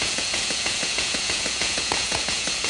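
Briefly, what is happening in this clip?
Air motor of a Nordstrom 400D Hypregun sealant pump running: a steady hiss of exhausting air with a quick, regular ticking of the pump mechanism, as trapped air and sealant are purged out through the relief valve fitting.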